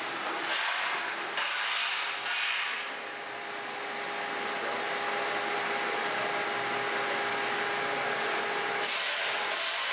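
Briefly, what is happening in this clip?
Miller-Leaman Turbo-Disc six-pod disc filter backflushing.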